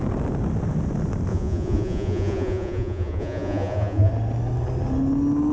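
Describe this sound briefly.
Caterham CSR260's 2.3-litre Ford Duratec four-cylinder engine driven hard on track, heard from the open cockpit: revs rising several times through the gears, over a steady rush of wind.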